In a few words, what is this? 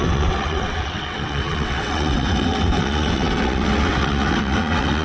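tractor engine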